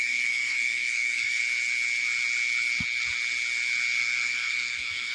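Night insect chorus: a steady high trill over a dense, shrill hiss, with two faint low knocks about three seconds in.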